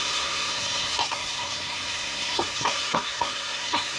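Chopped onions and ground spices sizzling steadily in hot oil in a steel pan, with about six sharp clinks of a utensil against the pan, mostly in the second half.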